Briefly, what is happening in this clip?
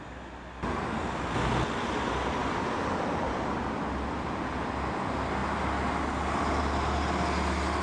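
Town road traffic: buses and cars driving past, with engine rumble and tyre noise.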